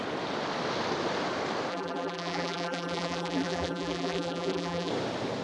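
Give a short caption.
Ocean surf.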